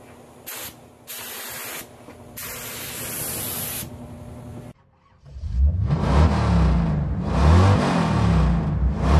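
Paint spraying in three hissing bursts, the third one longest, each cutting off sharply. After a brief silence, a louder engine revving up and down over and over.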